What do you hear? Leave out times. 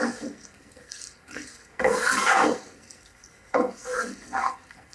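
A wooden spatula stirs and scrapes chunks of pineapple in a thick chilli masala around a pot, in irregular scraping strokes.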